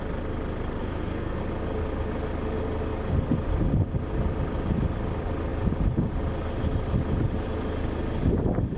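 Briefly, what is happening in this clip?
Jet engines of a Boeing 767-300 freighter at takeoff power during its takeoff roll: a steady distant rumble with a faint whine.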